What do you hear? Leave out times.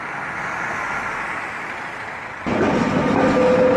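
Tatra T3 tram running along street track.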